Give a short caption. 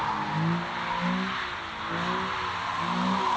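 A car doing donuts: its tyres squeal continuously as they spin, and the engine revs hard in short, repeated pulses.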